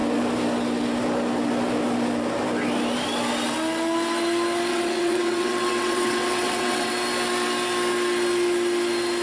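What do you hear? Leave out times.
Table-mounted router switched on.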